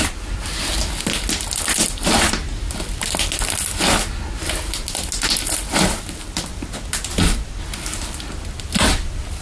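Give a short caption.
Pink foam slime made from PVA craft glue and hand foam being stretched, pulled and squeezed by hand, giving irregular clusters of sharp wet crackles and clicks.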